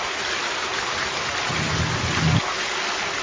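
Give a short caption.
Steady rushing, rain-like hiss, with two short low hums.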